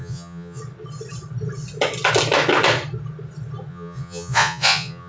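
Kitchen items handled on a counter: a quick cluster of clattering knocks about two seconds in and two more knocks near the end, over a steady low hum.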